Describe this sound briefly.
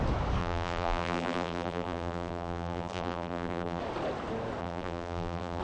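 River water rushing and splashing around a raft.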